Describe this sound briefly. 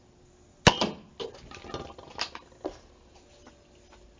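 Nerf Mega Bigshock dart blaster being primed and fired at a wall target.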